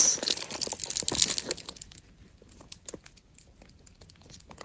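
Metal rings and clasps of a handbag's chain strap being fitted on, with scattered clicks and rustling from handling the bag. The sounds are busiest in the first two seconds and grow sparser after.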